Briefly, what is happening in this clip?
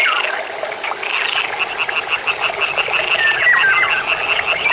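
A chorus of frogs croaking in a steady, fast pulsing rattle.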